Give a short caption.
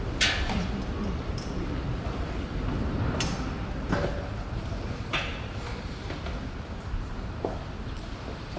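Scattered knocks and clinks of small glass jars and other materials being picked up and set down on a table, about half a dozen in all.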